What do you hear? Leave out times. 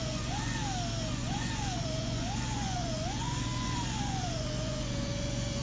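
Air-powered hand tool whining against the rim of a BMW alloy wheel during rim repair.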